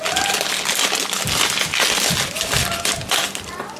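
Thin clear plastic bag crinkling and crackling in the hands as coiled cables are worked out of it, in an irregular run of sharp crackles; the sharpest comes a little after three seconds in.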